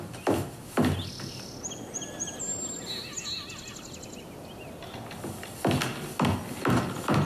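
Footsteps on the wooden floor of an old house: three steps in the first second, then a quicker run of steps near the end. Faint bird chirps sound in between.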